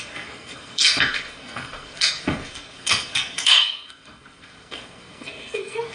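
A run of short knocks and clicks from things being handled on a kitchen counter, the sharpest about three and a half seconds in, then quieter.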